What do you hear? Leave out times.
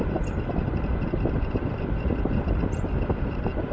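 Wind buffeting the microphone while riding a Swagtron EB7 Plus electric bike at about 16 mph, with steady road rumble and many small knocks and rattles from the bike over the pavement.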